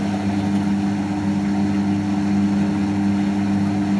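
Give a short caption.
Beko WMP511 front-loading washing machine moving water between the main wash and the first low-level rinse.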